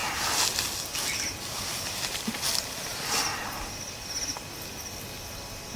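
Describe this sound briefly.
Outdoor ambience with short groups of high chirps repeating throughout, and a few brief rustles.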